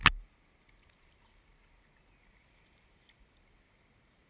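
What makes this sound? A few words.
kayak paddle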